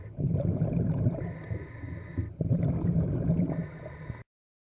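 Scuba diver breathing through a regulator underwater: two loud bubbly exhalations about two seconds apart, with the quieter hiss of inhaling between them. The sound cuts off suddenly near the end.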